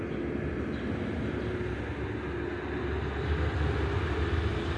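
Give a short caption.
A vehicle passing by.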